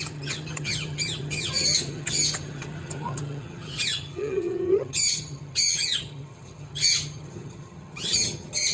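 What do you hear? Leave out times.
Parrots squawking: a long run of short, sharp, high-pitched calls, often several in quick succession.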